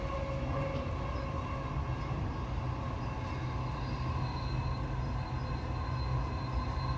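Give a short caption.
Dubai Metro train running, heard from inside the car.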